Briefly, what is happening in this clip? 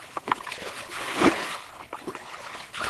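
Muddy ditch water being bailed with a plastic basin.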